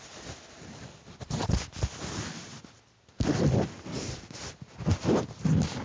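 Handling noise from a handheld camera being moved about close to the microphone: irregular rustling and bumps, with a few sharper knocks about one and a half, three, and five and a half seconds in.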